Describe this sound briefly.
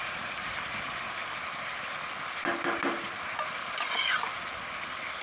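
Metal spoon clinking and scraping against a steel bowl while ground walnuts are scooped and spread.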